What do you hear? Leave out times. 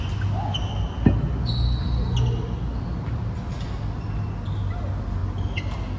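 Badminton rally in a sports hall: shoe soles squeaking repeatedly on the wooden court as players move.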